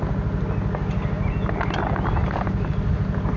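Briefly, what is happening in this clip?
The aerial work platform's engine runs with a steady low hum.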